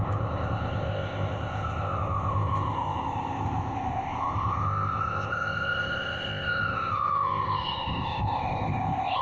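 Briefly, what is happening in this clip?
An emergency-vehicle siren wailing.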